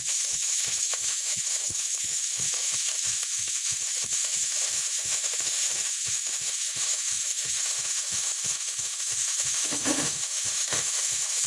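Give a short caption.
Sliced onions frying in hot ghee and oil in a pressure cooker pan. The sizzle starts suddenly as they go in and runs on as a steady hiss.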